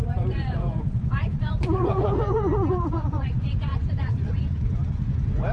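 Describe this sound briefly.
An engine idling steadily with a low, even rumble, under several people talking.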